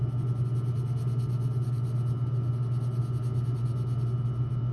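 Graphite pencil scratching across drawing paper while shading in a dark shadow area, over a steady low hum.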